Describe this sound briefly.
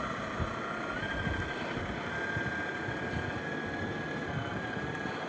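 Traxxas TRX4 RC crawler's brushed 550 electric motor and geartrain whining.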